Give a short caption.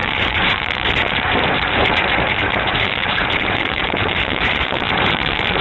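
Steady wind rush on a bicycle-mounted camera's microphone while riding at race speed, mixed with tyre noise on the road.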